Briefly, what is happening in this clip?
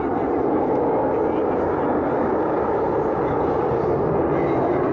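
CF-188 Hornet fighter jet's twin General Electric F404 turbofans running in afterburner, a loud continuous roar as the jet manoeuvres overhead.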